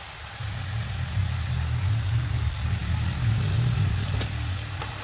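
Onion, chicken and shrimp frying in a wok with a steady sizzle. Under it, from about half a second in, a low steady hum.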